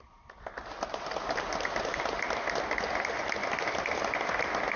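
Audience applauding: the clapping starts about half a second in, builds within a second and then goes on steadily as dense hand claps.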